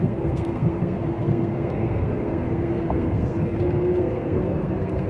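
A steady mechanical drone with a held hum running through it, opening with a single sharp knock.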